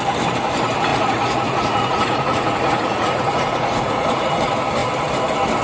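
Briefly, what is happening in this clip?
Barbed wire making machine running at speed: the spinning strand-twisting head and the barb-forming mechanism make a steady whirring hum with a fast, even mechanical clatter that goes on without a break.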